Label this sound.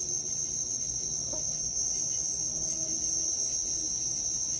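cricket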